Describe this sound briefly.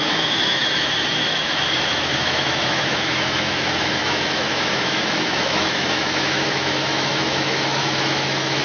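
Interior noise of a KiHa 47 diesel railcar: the steady running din of the cabin.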